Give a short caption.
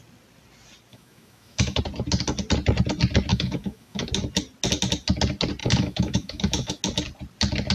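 Typing on a computer keyboard.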